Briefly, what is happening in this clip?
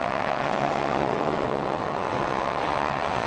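Motorway traffic of lorries and cars passing.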